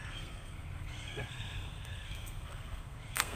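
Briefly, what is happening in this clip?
Animal calls: short, high chirps in quick little groups, over a steady low rumble.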